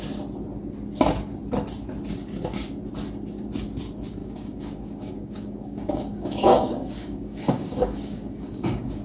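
Scattered soft clicks and knocks of sliced apples being handled and set into a glass baking dish, the loudest a little after six and a half seconds in, over a faint steady hum.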